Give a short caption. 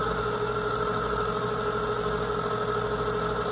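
Vintage metal lathe running steadily under power feed while a TNMG carbide insert takes a turning pass along the bar. The gearing gives a constant hum with several steady tones.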